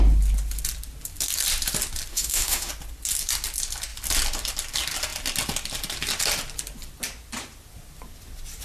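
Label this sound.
wax paper wrapper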